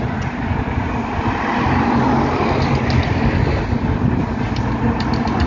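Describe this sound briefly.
Steady motor-vehicle engine noise with a low hum and road noise.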